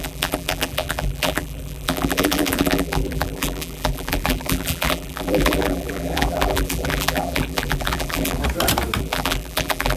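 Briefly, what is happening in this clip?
Continuous fast typing on a full-size computer keyboard: a dense run of key clicks with brief pauses between bursts. Talking can be heard in the background.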